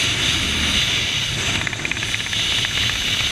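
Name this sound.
wind noise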